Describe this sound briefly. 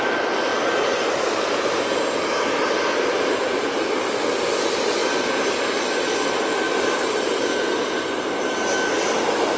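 Embraer KC-390's turbofan engines running on the runway.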